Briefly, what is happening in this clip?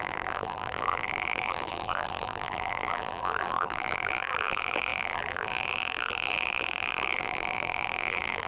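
Chorus of many frogs croaking, their pulsed calls overlapping without a break.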